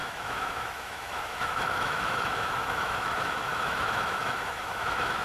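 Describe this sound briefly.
Rough surf surging and breaking around rocks: a steady rush of churning sea water.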